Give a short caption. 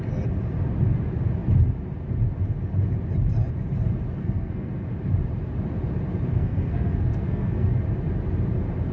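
Steady road and engine noise heard from inside a car cruising at highway speed, a deep even rumble throughout.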